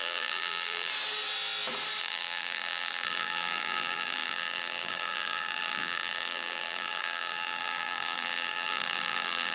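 Cordless circular saw running steadily as it cuts through oak veneer plywood, its blade whining through the sheet.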